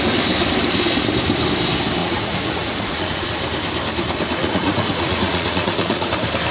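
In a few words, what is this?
helicopter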